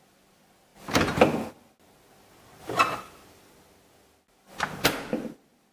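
A refrigerator door pulled open with a clunk, then two short knocks and clinks as items are taken from the door rack and shelf. Near the end comes a longer rising scrape of a frying pan drawn across a wooden shelf.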